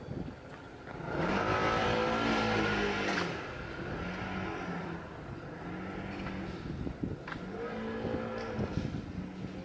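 A motor vehicle passing close by, loudest from about one and a half seconds in, its engine pitch sliding down as it goes past. Then the engine pitch rises and falls several times as it pulls away through the gears.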